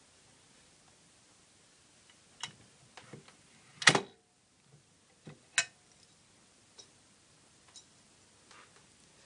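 A triangular train key worked in the lock of a Mat 64 (Plan V) train door control panel: a few sharp clicks, then a loud clack just after four seconds in, then two more clicks a little over a second later.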